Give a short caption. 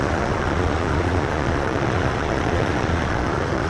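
Creek water running high and fast after a hurricane, rushing over rocks along a stone gabion wall.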